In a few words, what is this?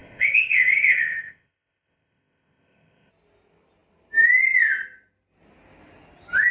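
parrot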